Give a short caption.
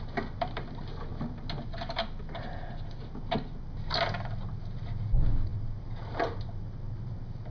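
Scattered light clicks, taps and knocks of metal and plastic as a 4.7 V8's fuel rail and injectors are handled and lifted in the engine bay.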